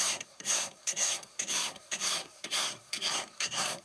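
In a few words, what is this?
knife sharpener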